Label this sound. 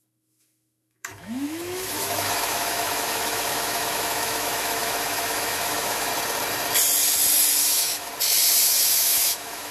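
band saw, disc sander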